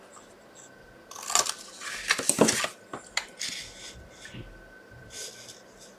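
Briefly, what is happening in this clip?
Cardstock strips being handled by hand on a craft mat.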